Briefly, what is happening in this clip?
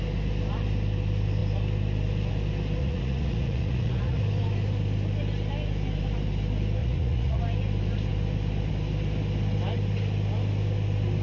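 Ferry engines running with a steady low drone under a wash of broad noise.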